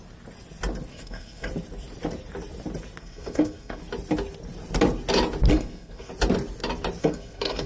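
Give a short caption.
The hand pump on a Coleman Dual Fuel 424 camp stove's fuel tank is worked stroke after stroke to pressurize the tank.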